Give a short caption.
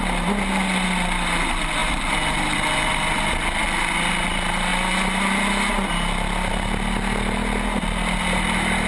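Onboard sound of a shifter kart's two-stroke engine at racing speed, running hard through the gears. The pitch holds high and steps at gear changes.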